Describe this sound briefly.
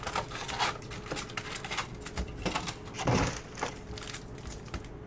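A trading-card hobby box being opened and its foil card packs taken out and stacked by hand: irregular crinkling and rustling of the foil wrappers and cardboard.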